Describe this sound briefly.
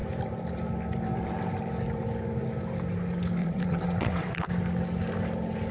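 A boat engine running steadily, a constant low hum.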